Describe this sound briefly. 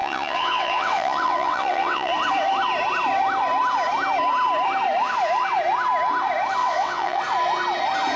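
Emergency vehicle sirens, such as an ambulance's, sounding together.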